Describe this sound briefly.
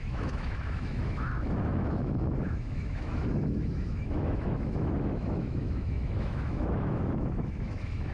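Downhill mountain bike ridden fast over a dirt trail: wind buffeting the microphone over the rush of knobby tyres on dirt and the constant clatter of the bike over bumps.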